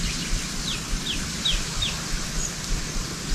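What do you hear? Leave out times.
Small birds chirping.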